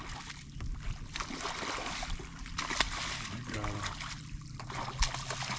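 Water splashing and sloshing as a hooked fish thrashes at the surface beside a flats skiff, with irregular sharp splashes over a steady low hum.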